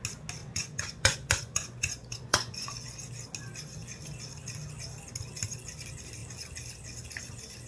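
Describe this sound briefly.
Eggs being beaten by hand with a utensil in a plastic bowl.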